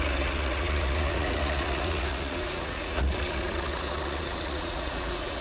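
Tata Nexon's engine idling steadily while hydroxy gas is fed into its air intake for carbon cleaning, with a single click about two and a half seconds in.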